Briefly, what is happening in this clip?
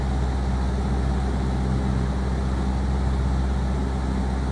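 Single-engine light aircraft in cruise, heard from inside the cabin: a steady piston engine and propeller drone with air rushing past.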